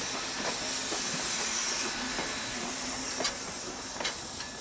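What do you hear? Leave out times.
Skookum #7 steam locomotive rolling slowly past, hissing steam.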